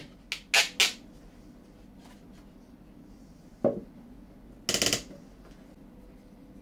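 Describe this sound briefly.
Turned wooden stool legs knocking together as they are handled.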